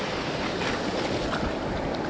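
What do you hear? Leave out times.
Ocean surf breaking and washing up the sand in a shallow foamy swash, a steady rushing hiss, with some wind on the microphone.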